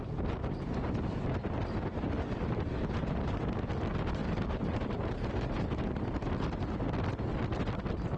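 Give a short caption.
Polaris RZR side-by-side on the move off-road: steady vehicle noise under heavy wind buffeting on the microphone, with no change in pace.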